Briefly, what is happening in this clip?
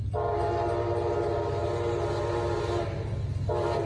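Hartford Line passenger train's diesel locomotive approaching and passing, sounding the grade-crossing horn pattern.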